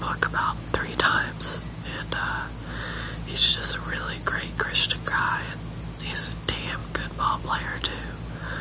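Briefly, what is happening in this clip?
Soft whispered speech running on with short pauses, over a faint steady low hum.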